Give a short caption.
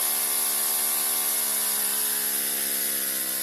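1958 Jobu 93 two-stroke chainsaw with a diaphragm carburettor cutting through a log under load, its pitch sagging and wavering as the chain bites.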